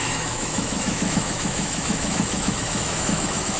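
Toyota Kijang Super's carburetted four-cylinder engine idling with an uneven, pulsing beat: a rough, limping idle that the mechanic puts down to cylinder 4 not firing, with vacuum leaks leaning out the mixture.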